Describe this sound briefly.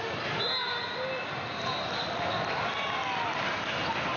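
Basketball game sound in a large, echoing hall: the chatter of many voices, basketballs bouncing on a hardwood court, and sneakers squeaking on the floor several times, each squeak short and high.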